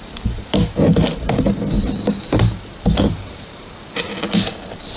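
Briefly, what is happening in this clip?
Scattered clicks and taps of steel screwdriver bits and a bit-holder extension being handled and fitted together.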